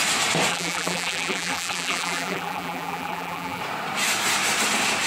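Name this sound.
charcoal drawing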